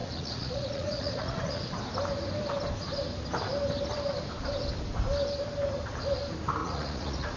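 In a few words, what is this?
dove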